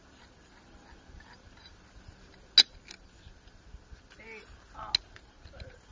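Sharp metallic clink of a steel pipe wrench on a drill rod, once about two and a half seconds in and again more faintly about four and a half seconds in, as the rod is gripped and turned by hand to lift it out of the bore hole. A few faint ticks of tool and rod handling come between the clinks.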